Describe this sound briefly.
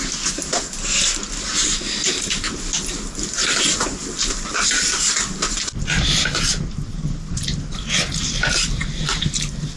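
Close-up eating sounds: chewing and biting, with many small clicks and knocks.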